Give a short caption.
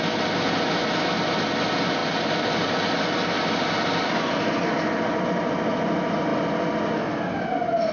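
Metal lathe running while a strip of emery cloth is held against the spinning Morse taper shank, a rubbing hiss over the steady hum and whine of the motor and drive.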